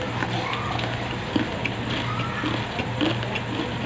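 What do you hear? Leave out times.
A person chewing a mouthful of fried chicken close to the microphone: soft wet mouth clicks and crunches, with a few sharper bites over a steady low hum.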